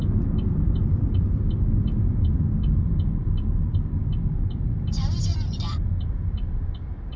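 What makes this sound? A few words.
turn signal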